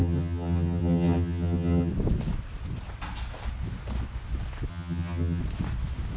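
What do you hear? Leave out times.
Footsteps on snow, a run of uneven soft knocks, under wind rumbling on the microphone.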